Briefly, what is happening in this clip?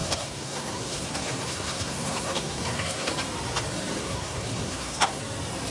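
Mushrooms and onion sizzling in a frying pan as they are stirred with wooden chopsticks: a steady frying hiss with frequent small clicks and taps of the chopsticks against the pan.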